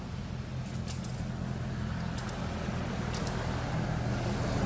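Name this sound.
engine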